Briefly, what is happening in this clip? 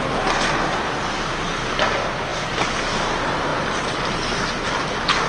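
Hockey game play: a steady rushing noise with scattered sharp clacks of sticks and puck.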